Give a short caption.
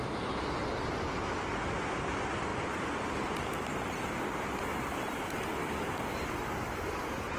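Steady hiss of surf breaking on a sandy beach.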